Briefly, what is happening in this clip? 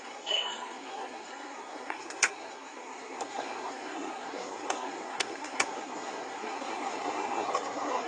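Road and wind noise of a moving car heard from inside the cabin, growing gradually louder, with scattered sharp clicks.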